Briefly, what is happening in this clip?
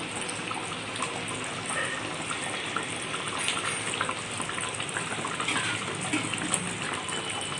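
Thick mustard gravy with hilsa simmering and sizzling in a metal kadai, reduced until the oil has separated. A metal spatula stirs it, with occasional sharp knocks and scrapes against the pan.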